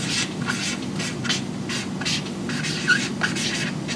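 Felt-tip marker writing on a flip chart: a run of short, faint strokes, with a brief squeak about three seconds in, over a steady low room hum.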